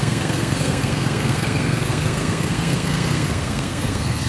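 A motor engine running steadily nearby, a low drone with an even hiss over it.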